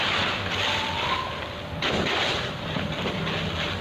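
Rustling as gift clothes in their packaging are handled, in two short bursts about two seconds apart.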